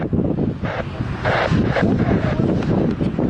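Jet engine noise of a McDonnell Douglas MD-82, with its Pratt & Whitney JT8D turbofans, rolling out on the runway after touchdown. The sound swells and fades unevenly, most strongly about one and a half seconds in, with wind buffeting the microphone.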